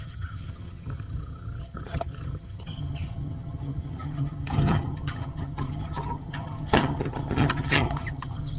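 Steady high-pitched trilling of insects in the background, with several louder rustling, scraping handling noises about halfway through and again a couple of seconds later, as a wire is pulled along a wooden frame.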